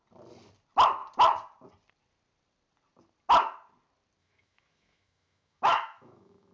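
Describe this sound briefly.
Shih Tzu puppy barking: nine short, sharp barks, several in quick pairs, with a faint low grumble between some of them. She is barking in protest, which the owner puts down to her being mad about a coming bath.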